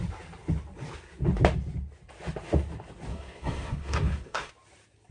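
Gaming-chair parts and their packaging being handled in a cardboard box: plastic wrap rustling and a string of dull knocks and thumps, the loudest about one and a half seconds in.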